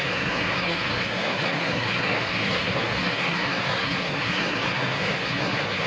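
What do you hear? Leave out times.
Steady rain falling on a paved courtyard and surrounding roofs, an even, unbroken hiss of rainfall.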